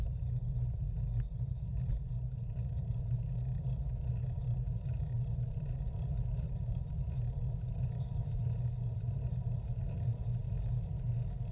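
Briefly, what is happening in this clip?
Steady low wind rumble on the microphone of a camera on a moving road bicycle, mixed with tyre and road noise.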